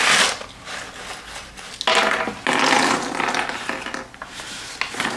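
Paper seed packet rustling as dried broad beans are tipped out of it onto a wooden tabletop, with a denser rattle partway through and a few light clicks of beans landing near the end.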